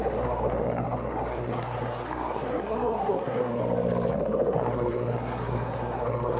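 Fishing boat's engine running with a steady, even drone.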